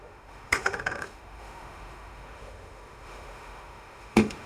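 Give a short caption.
Hard plastic sippy cup and a small plastic cup clacking and being set down on a wooden tabletop.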